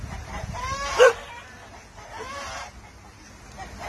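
Chickens clucking in a few short calls, the loudest about a second in and another near the middle.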